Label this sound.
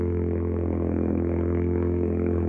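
car engine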